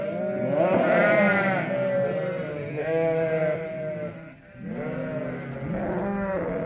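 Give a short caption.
A flock of ewes and young lambs bleating, with many overlapping calls at different pitches, one after another without a break.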